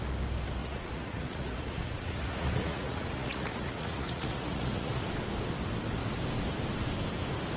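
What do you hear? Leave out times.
Surf washing over shallow rocks at the water's edge: a steady rush of breaking waves and foaming water.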